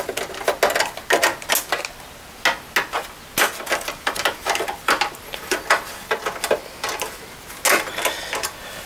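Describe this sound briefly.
Screws being driven with a hand screwdriver into a sheet-metal drive bracket in a computer case. Scattered light metallic clicks and ticks come in irregular clusters.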